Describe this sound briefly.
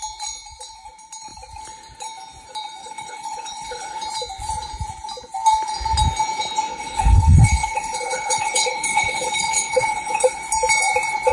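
Bells worn by a grazing flock of sheep ringing continuously, many bells clinking at once.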